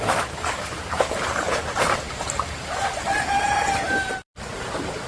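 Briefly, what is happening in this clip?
Chickens clucking.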